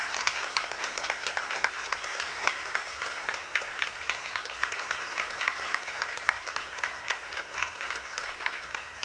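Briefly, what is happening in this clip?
Audience applause.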